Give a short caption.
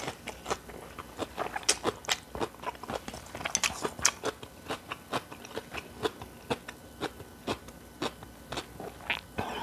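Close-miked eating of Korean cold noodles (naengmyeon) and spicy kimchi.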